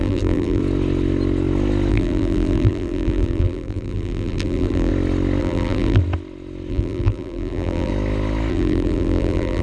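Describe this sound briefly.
Honda TRX250EX quad's single-cylinder four-stroke engine running steadily at low revs.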